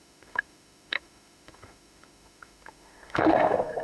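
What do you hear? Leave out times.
Sea water heard underwater around a snorkeler: scattered short clicks and pops.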